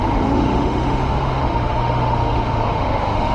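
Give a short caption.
Enduro dirt bike's engine running under way, heard from the rider's seat, its revs climbing sharply and dropping back several times as the throttle is opened and eased off.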